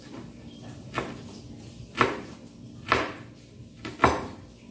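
Kitchen knife chopping on a cutting board: four separate knocks about a second apart.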